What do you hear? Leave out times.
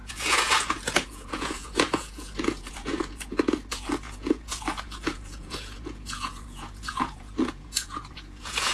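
Close-miked chewing of freezer frost.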